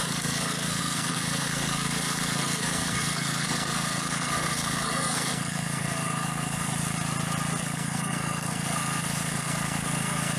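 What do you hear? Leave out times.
Small petrol engine of a VARI DSK-316 two-wheel tractor running steadily under load, driving a Samson drum mower through tall grass. The sound is unbroken.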